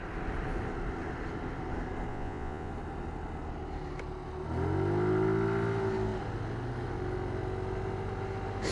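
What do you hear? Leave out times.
GY6 four-stroke single-cylinder scooter engine running while riding, with road and wind noise.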